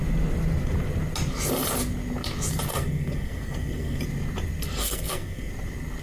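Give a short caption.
Close-miked eating sounds: a bare hand squishing and mixing rice with curry on a plate in a few short wet rubs, over steady low chewing.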